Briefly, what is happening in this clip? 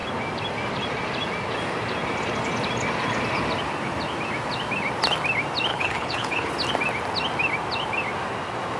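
Songbirds chirping.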